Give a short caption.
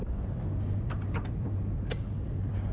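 Steady low mechanical hum.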